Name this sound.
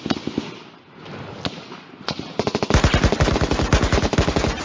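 machine gun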